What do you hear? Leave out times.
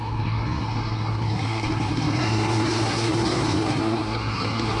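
Moki 250 five-cylinder radial engine of a large RC biplane.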